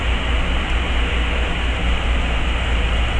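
Steady hiss with a low hum underneath and no other sound, the background noise of a quiet indoor recording.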